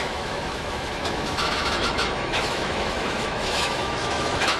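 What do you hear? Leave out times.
Freight train wagons rolling past close by: a steady, loud rumble of steel wheels on rail, with a run of sharp clicks as the wheels cross rail joints.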